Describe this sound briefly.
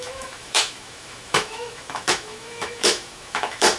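Plastic wrapping of a LOL Surprise ball being picked at and peeled off by hand.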